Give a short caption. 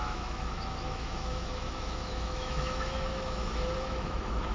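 Volvo EC210DL excavator running under load as it digs and swings a loaded bucket: a steady diesel drone with a high, steady whine over it.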